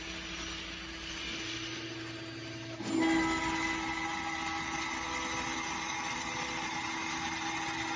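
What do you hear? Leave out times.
CNC router spindle running and milling a carbon steel sheet: a steady whine of several held tones over a hiss.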